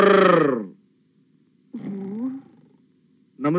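A person's voice: a loud drawn-out vocal cry that rises and then falls in pitch, a shorter voiced sound about two seconds in, and a run of short choppy bursts starting near the end.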